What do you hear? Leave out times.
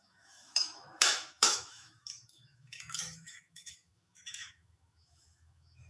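An egg being cracked with a kitchen knife.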